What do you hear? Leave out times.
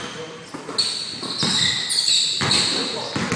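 Basketballs bouncing on a hardwood gym floor, repeated sharp impacts echoing in a large hall, with people's voices throughout.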